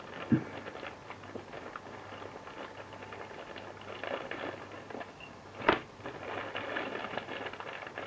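Handling sounds at a desk over a steady low hum: a soft thump about half a second in and a sharp tap about five and a half seconds in, with faint rustling in between and after.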